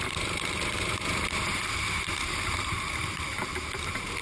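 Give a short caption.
Racing kart engine heard from on board, its pitch rising and falling as the kart accelerates and lifts off through the corners. A steady hiss of wind and wet-track spray runs under it, with frequent sharp ticks.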